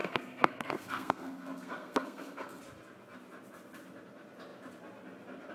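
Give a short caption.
Bull terrier panting steadily.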